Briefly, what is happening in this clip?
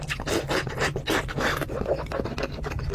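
Close-miked eating sounds: chopsticks and a spoon scraping and clicking against a bowl, with wet chewing of rice, braised pork and egg. The sounds come in quick irregular clicks.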